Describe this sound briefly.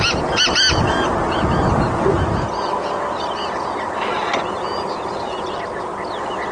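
Black francolin calling.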